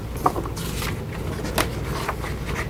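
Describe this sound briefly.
Glossy magazine pages being turned and pressed flat by hand: a string of paper rustles and crinkles.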